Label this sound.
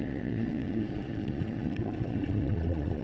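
motor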